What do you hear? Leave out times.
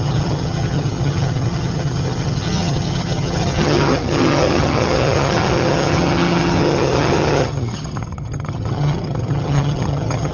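Drag car's engine heard onboard, idling loud and lumpy with choppy throttle blips as the car rolls.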